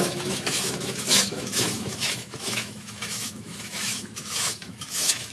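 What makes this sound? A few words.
sprayer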